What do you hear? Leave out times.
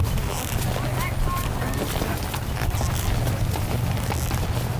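Horses walking in single file, their hooves clopping on a grass and dirt track, under a steady low rumble.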